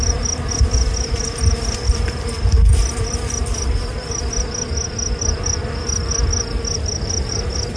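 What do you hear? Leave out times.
Insects chirping: a steady high trill of rapid, even pulses.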